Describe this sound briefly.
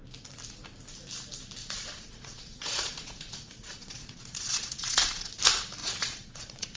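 Hockey card packs being opened and sorted by hand.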